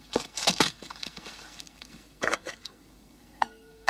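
Hard objects knocking and clinking, a few separate strokes, with a short metallic ring near the end.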